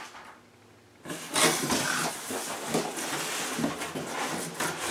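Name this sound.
cardboard box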